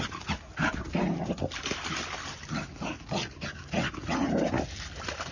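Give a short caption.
A dog splashing and wading through a shallow muddy creek in irregular short splashes, with a few brief dog vocal noises in between.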